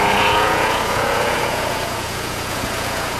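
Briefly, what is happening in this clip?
Racing car engines passing at speed on an old film soundtrack, three louder passes that swell and fall away, over a steady hiss and hum.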